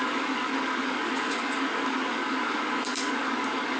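Steady indoor room tone with a faint hum, broken by a brief click about three seconds in.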